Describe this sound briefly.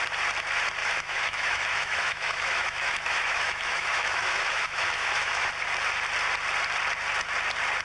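Audience applauding: dense, steady clapping of a large crowd.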